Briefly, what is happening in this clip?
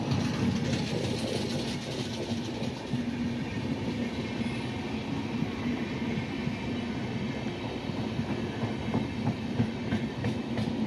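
A rake of LHB passenger coaches rolling past close by.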